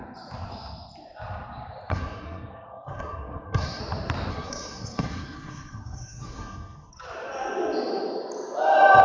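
A few sharp knocks or thuds with short high-pitched chirps. Voices get louder near the end.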